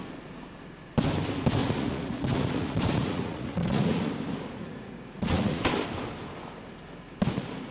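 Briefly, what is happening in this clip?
Aerial fireworks shells bursting one after another.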